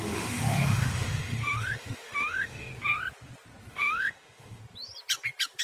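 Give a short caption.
Red-whiskered bulbul calling.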